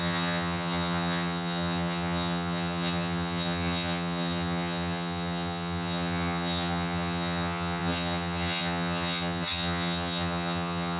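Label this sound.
electrical hum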